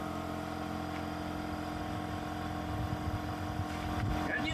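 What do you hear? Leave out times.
An engine idling steadily, a constant hum with a fixed pitch.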